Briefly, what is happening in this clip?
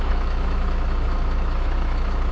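Truck diesel engine running steadily to drive a Hiab 102 loader crane's hydraulics.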